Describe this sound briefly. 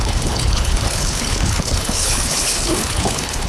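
Wind buffeting the microphone and water lapping at a kayak, with runs of fine rapid clicking from a baitcasting fishing reel as a hooked bass is played and reeled in.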